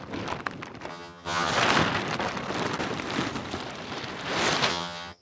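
Large tarp being pulled down and dragged over the ground: rustling and flapping of the fabric, with a few sharp clicks at first and much louder, steady rustling from about one and a half seconds in. It cuts off abruptly near the end, leaving a faint, steady insect trill.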